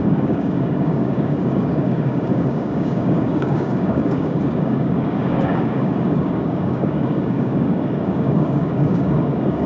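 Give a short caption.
Limited express train running, heard from inside the carriage: a steady rumble of wheels on rails.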